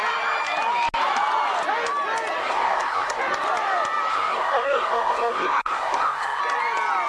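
Spectators in the stands of a football game, many voices shouting and talking over one another in a steady crowd din. The sound cuts out for an instant twice, about half a second in and about five and a half seconds in.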